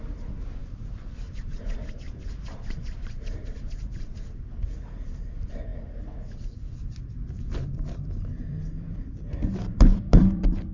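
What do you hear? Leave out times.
Hands working pizza dough on a work surface, with soft rubbing and scraping.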